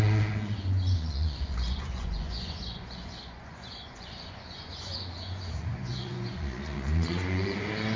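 A car drives past, its engine note sliding down in pitch and fading over the first second or so; a few seconds later another vehicle approaches, growing louder and higher toward the end. Small birds chirp steadily throughout.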